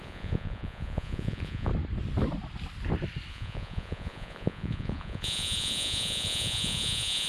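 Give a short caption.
Wind buffeting the microphone.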